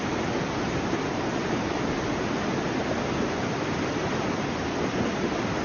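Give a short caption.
Waterfall: a steady, even rush of falling water that does not change.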